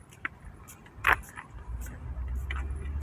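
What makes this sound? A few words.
footsteps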